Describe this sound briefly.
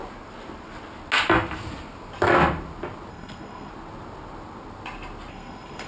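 A few sharp wooden knocks and clatters as a board and a cordless circular saw are handled and set down.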